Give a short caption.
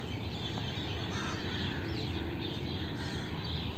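Crows cawing among many short bird calls scattered throughout, over a steady background hiss.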